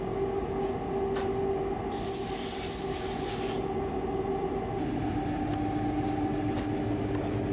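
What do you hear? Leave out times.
Shoe repair finishing machine running, its motor and spinning sanding and buffing wheels making a loud, constant hum with a steady tone.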